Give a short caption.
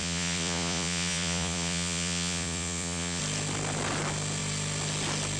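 Radio-controlled helicopter's motor and rotor heard through its own onboard camera.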